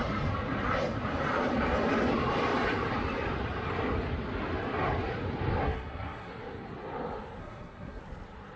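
Jet engine noise of a Mitsubishi F-2 fighter passing overhead on approach with its landing gear down: a loud, steady rush that drops sharply about six seconds in and carries on quieter.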